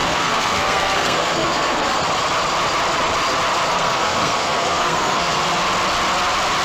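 DJI Phantom quadcopter's electric motors and propellers buzzing steadily in flight, heard through its onboard camera, with a steady band of buzz around the middle of the range and wind rushing over the microphone.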